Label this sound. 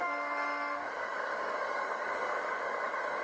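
RC vehicle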